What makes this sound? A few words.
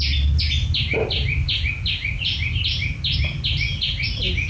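bird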